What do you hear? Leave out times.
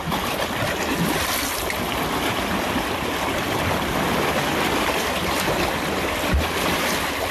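Flowing water, a steady noisy rush that swells and eases.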